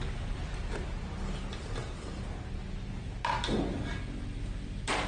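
Serving spoon and bowl knocking against a rice pot and china bowl: faint clicks, then two sharp clinks, one a little over three seconds in and a louder one near the end, over a steady low hum.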